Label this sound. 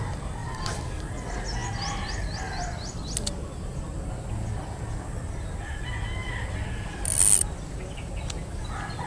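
rooster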